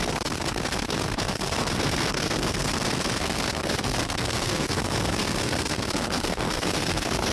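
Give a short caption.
Bass boat running at speed across open water: a loud, steady rush of wind on the microphone mixed with the motor and the hull on the water.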